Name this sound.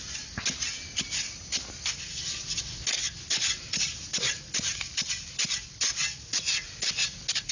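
digging tool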